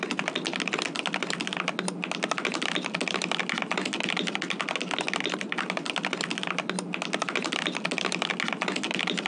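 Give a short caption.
Epomaker TH80 mechanical keyboard with factory-lubed Gateron Pro Red linear switches being typed on at a fast, steady pace.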